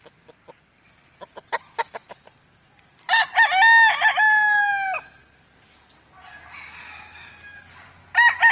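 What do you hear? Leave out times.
Roosters crowing.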